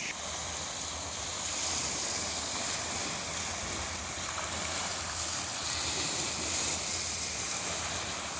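Small waves breaking steadily on a sandy beach, heard as an even rush, with wind.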